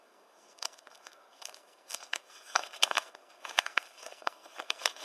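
A folded paper instruction leaflet being unfolded and handled: crisp, irregular crinkling and rustling that starts about half a second in and gets busier.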